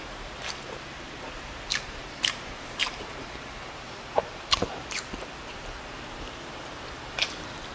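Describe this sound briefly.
Close-up mouth sounds of a person eating braised beef stew by hand: scattered wet smacks and clicks from chewing and licking sauce off the fingers.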